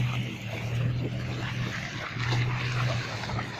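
A motorcycle engine idling with a steady low hum that dips briefly a few times.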